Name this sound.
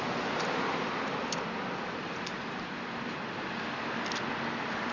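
background noise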